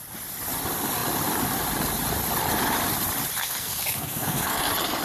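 Snowboard sliding down a groomed slope: a steady scraping hiss of the board over the snow, mixed with wind on the microphone, getting louder about half a second in.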